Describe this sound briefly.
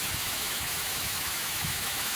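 Waterfall spilling down an andesite cliff, heard from just behind the falling water: a steady, even hiss of drops and thin streams splashing onto rock and into the pool. Now and then there is a brief low thump.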